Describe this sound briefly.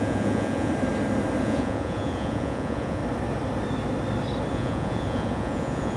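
Approaching diesel locomotive.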